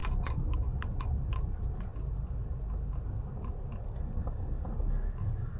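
Low, steady rumble of a car creeping slowly, heard from inside the cabin, with a quick run of sharp clicks and crunches in the first two seconds.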